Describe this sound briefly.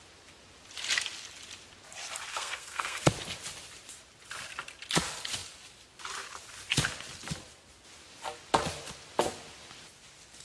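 Footsteps crunching through dry fallen leaves, with irregular sharp cracks of dry wood as dead branches and poles are snapped, dropped and knocked together while gathering deadfall.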